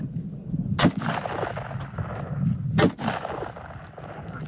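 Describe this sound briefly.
Three shots from a hunting gun.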